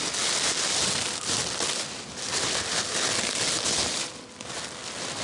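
Sandwich wrapping crinkling as it is pulled open by hand, in two main spells of rustling, about half a second in and again between two and a half and three and a half seconds in.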